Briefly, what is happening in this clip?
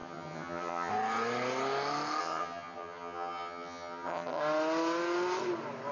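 Ferrari sports car exhausts in a string of short takes: engines revving and accelerating away, the engine note climbing and dropping back through the gears several times.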